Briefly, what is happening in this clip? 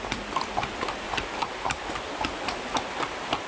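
Hooves of two walking horses, one a KWPN warmblood gelding, clip-clopping on a paved path.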